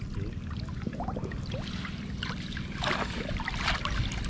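Water splashing and trickling lightly over a steady low rumble, with a couple of brief splashes about three and four seconds in.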